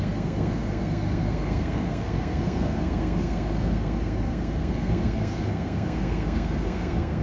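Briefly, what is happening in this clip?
Stockholm metro C14 car in motion, heard from inside the car: a steady low rumble of wheels on rail and running gear.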